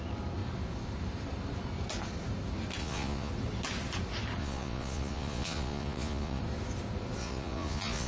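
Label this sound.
hand slaps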